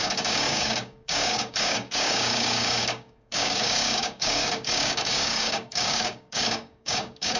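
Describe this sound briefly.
Cordless impact driver hammering as it drives screws into the aluminum jon boat's gunwale to fix a mount base.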